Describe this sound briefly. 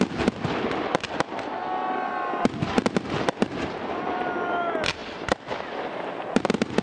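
Aerial fireworks display: a rapid, irregular stream of sharp bangs from bursting shells over continuous crackling.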